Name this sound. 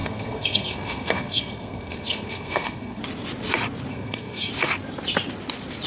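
knife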